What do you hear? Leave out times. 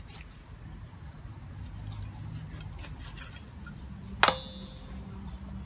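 Cleaver cutting raw chicken on a wooden chopping board: faint small knocks and slicing.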